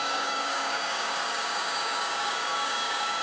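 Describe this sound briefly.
DMG Mori Sprint 42/8 CNC Swiss lathe running with a steady hum.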